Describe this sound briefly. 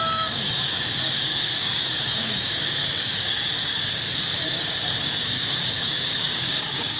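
Steady high insect drone from a forest insect chorus.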